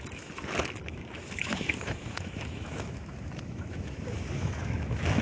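Wind on the microphone and water around a small fishing boat at sea, with a few short light knocks.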